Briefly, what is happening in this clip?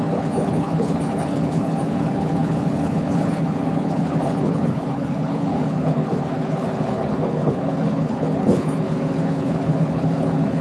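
Interior running noise of a NABI 40-LFW low-floor bus under way, its Cummins ISL-G natural-gas engine and Allison B400R automatic transmission giving a steady hum with a few held tones.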